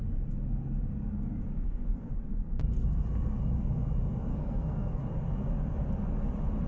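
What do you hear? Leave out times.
Cab noise of a Mercedes Sprinter van on the move on a wet road: a steady low engine and road rumble with tyre and wind hiss.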